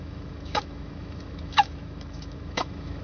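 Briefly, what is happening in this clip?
Plastic squeeze bottle of mayonnaise squirting and sputtering.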